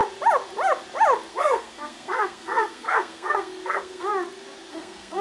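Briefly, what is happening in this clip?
Very young puppies whimpering and squeaking.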